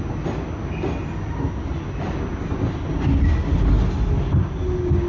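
A 1975–1978 Pullman Standard R46 subway car heard from inside as it rolls slowly into a terminal station: a steady rumble with wheel clatter. There are a few sharper knocks about three to four and a half seconds in, and a brief thin squeal near the end.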